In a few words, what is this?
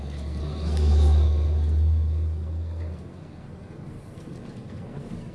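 vehicle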